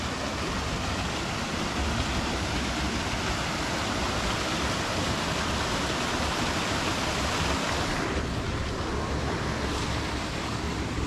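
Steady rush of falling water from a small waterfall, easing slightly about eight seconds in.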